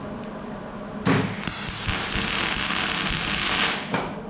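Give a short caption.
MIG welding on the steel chassis.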